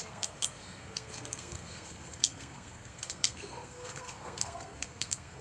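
Irregular sharp plastic clicks and small knocks as a phone-holder clamp is fitted and screwed onto a Gorilla Pod flexible tripod by hand.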